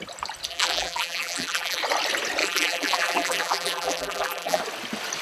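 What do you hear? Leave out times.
Water hissing and splashing along a fishing kayak's hull and wake as it runs at full speed under a small electric outboard.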